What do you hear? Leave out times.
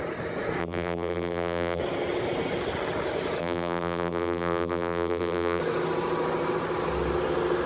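Diesel engine of a Case IH Steiger 450 HD tractor running steadily under heavy load while it pulls a disc ripper through soil.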